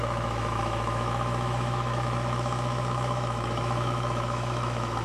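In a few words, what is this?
backhoe loader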